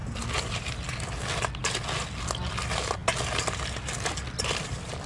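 Crab shells clicking and crackling against one another and the stainless steel bowl as hands sort through a bowl of small crabs. Many quick, irregular clicks throughout.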